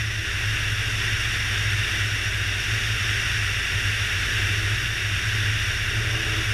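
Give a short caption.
Whisper X350 kitplane's Lycoming engine and constant-speed propeller running steadily in flight, under a continuous hiss of wind over a wing-mounted camera's microphone.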